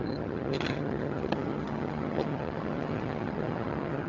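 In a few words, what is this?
traffic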